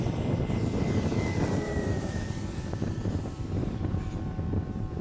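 Radio-controlled scale Fw 190 model's engine and propeller passing overhead, the pitch dropping slightly as it goes by about one and a half to two and a half seconds in, then slowly fading. Wind rumbles on the microphone.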